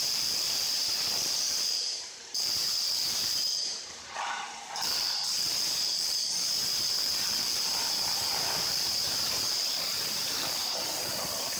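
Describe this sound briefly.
Electric demolition hammer with a chisel bit chipping floor tile off a concrete slab: loud, continuous rapid hammering and chattering of the bit against tile and concrete, stopping briefly a few times.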